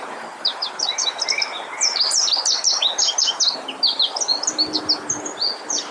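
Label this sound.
songbird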